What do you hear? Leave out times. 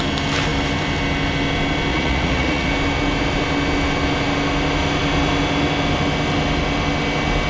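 Machinery running steadily with a loud hum.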